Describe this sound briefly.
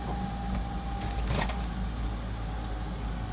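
Steady engine and road noise inside the cabin of a moving Smart car.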